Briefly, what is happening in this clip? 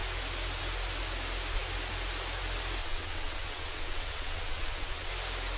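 Loud, steady hiss like static, unchanging throughout, with no other sound standing out above it.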